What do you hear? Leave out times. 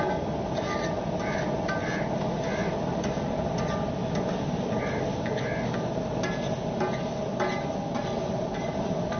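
A metal spatula repeatedly chopping and scraping onions and tomatoes on a large flat iron tawa, with many sharp irregular clicks and scrapes. Underneath is a steady sizzle of the vegetables frying in oil on the hot griddle.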